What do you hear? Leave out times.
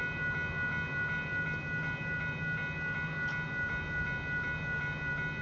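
Railroad grade-crossing warning bell ringing steadily over a low, constant rumble, heard from inside a car waiting at the crossing.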